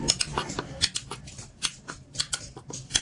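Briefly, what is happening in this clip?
Hand chisel cutting into a carved wooden panel.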